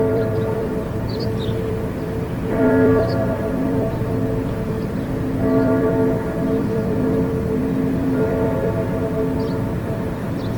amb enregistrée au zoom H2 24/01/2010 port de marseille 10 heure
Marseille, France